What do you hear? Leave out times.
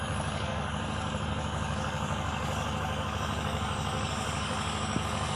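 Feed mixer wagon running loud and steady as it unloads mixed feed into the bunk.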